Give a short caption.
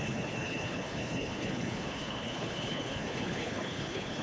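Jet turbine engine spooling up.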